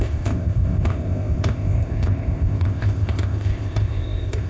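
Chinese diesel air heater running just after lighting: a steady low roar from its burner and fan, with the diesel fuel pump ticking about twice a second.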